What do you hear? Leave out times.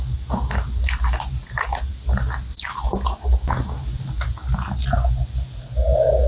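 Close-up chewing of a soft cream-filled donut, with many small wet mouth clicks.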